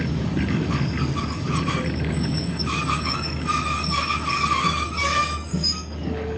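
Passenger train rolling slowly with a steady low rumble, then squealing as it brakes to a stop. The squeal comes in at two pitches about two and a half seconds in and cuts off with a short jolt near the end as the train halts.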